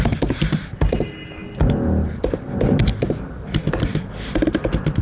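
Typing on a computer keyboard: a quick, irregular run of faint key clicks as a line of code is entered.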